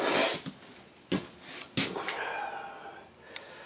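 Footsteps and camera-handling noise inside a small room: a brief rubbing rush, then a few light knocks.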